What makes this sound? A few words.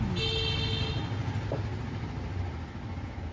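motor rumble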